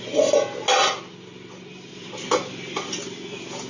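Stainless steel bowls and pot clanking as a toddler handles them: a few sharp metallic clanks, the loudest about a second in, then lighter knocks.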